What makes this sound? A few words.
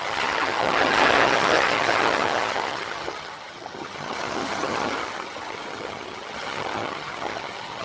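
ocean surf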